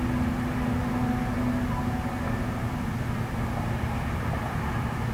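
Steady low rumble of city traffic, with a low hum that fades out about two seconds in.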